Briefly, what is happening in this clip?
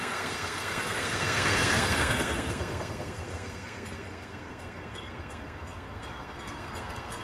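Passenger train's horn sounding a series of chord blasts as the train approaches, growing louder, ending with a short blast and a long one that falls in pitch as the cab car passes. The low rumble of the train going by follows.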